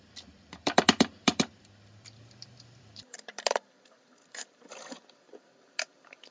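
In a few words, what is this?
hand blender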